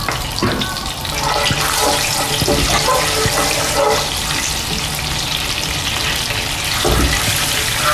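Cumin seeds and asafoetida sizzling in hot oil for a tadka, stirred in a nonstick kadhai with a spatula, with a few light taps. The sizzle grows stronger about one and a half seconds in.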